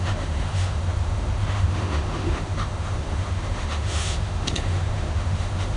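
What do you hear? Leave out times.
Fountain pen nib scratching faintly across paper in short, irregular writing strokes.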